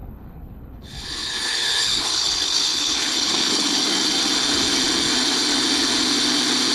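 Corded angle grinder switched on about half a second in, then running steadily at full speed with a loud high hiss, cutting into the steel shell of a hermetic compressor.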